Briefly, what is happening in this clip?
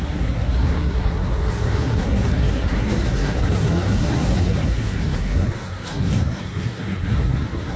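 Freight cars of a long train rolling past close by, their steel wheels clacking over the rail joints over a heavy low rumble.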